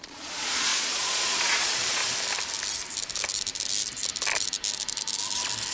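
Cremated ashes pouring out of a tipped urn: a steady hiss that swells in about half a second in and holds, with small crackles through it.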